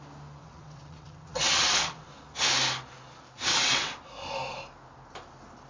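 A lifter's sharp, forceful breaths between reps of a heavy bench press: three hard blasts of air about a second apart, then a weaker, partly voiced fourth. A small click follows about five seconds in.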